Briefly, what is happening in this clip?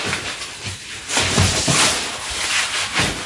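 Fgear Jargon 38L backpack being handled and shouldered: irregular rustling of the bag, its straps and clothing.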